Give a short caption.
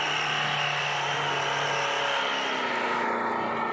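Off-road 4x4's engine running hard under load as it climbs through thick brush, its pitch rising and falling with the throttle.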